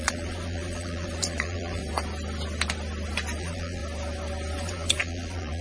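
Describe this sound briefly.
Car engine running with a steady low hum as its tyre slowly rolls over liquid-filled plastic piping bags, with scattered sharp cracks and pops as the bags burst under the wheel.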